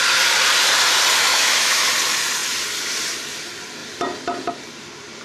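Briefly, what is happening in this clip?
A ghee tadka of fried onion, garlic and cumin sizzles low in a karahi.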